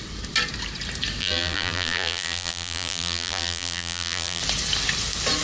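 A shrimp cracker frying in hot oil in a metal wok, sizzling steadily. A metal spatula knocks against the wok several times with short metallic clinks.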